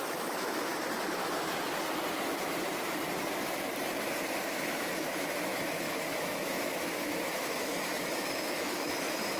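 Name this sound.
stream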